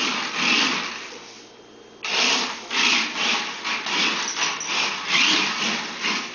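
Small electric motors of a remote-control toy car whirring in uneven bursts as it is driven about, with a brief pause about one and a half seconds in.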